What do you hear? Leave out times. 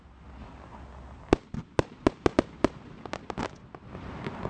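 Fireworks display: a rapid, irregular series of sharp bangs from shells bursting overhead, clustered in volleys.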